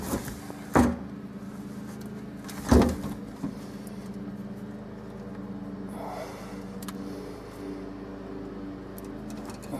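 Handling noise as electric shift wire connectors are pulled apart beside an engine block: a few sharp knocks, the loudest about two and a half seconds in, over a steady low hum.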